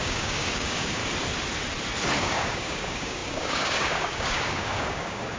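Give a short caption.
Stormy ocean surf and wind.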